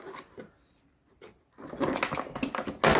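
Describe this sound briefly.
Clicks and crinkles of a clear plastic blister tray being handled while the ties holding an action figure in it are cut free with a utility knife.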